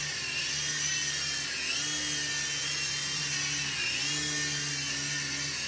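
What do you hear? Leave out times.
UDI/RC U12S toy RC helicopter flying.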